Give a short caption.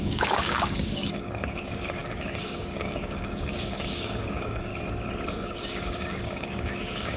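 Outdoor ambience on open water: a low wind rumble on the microphone with faint, scattered chirps, broken by a few sharp knocks.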